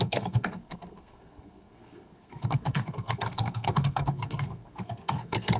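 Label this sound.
keyboard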